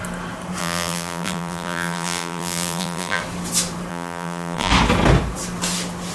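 Two knocks in a kitchen about half a second apart, the first much louder, over a steady low hum and a few faint clicks and handling sounds.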